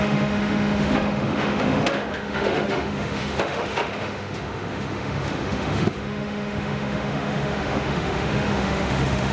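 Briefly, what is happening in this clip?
Heavy diesel engines running steadily, from a Deere 120C excavator loading a Sterling dump truck with broken concrete.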